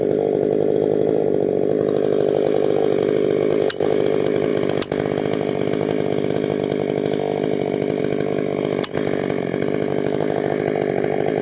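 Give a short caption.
Stihl 500i two-stroke chainsaw with a 34-inch bar running steadily at the tree.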